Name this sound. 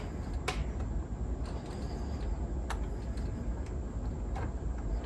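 handling noise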